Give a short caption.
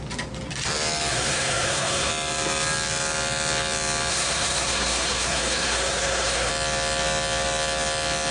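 Corded electric dog-grooming clippers with a #10 blade running with a steady motor hum as they shear a dog's matted coat.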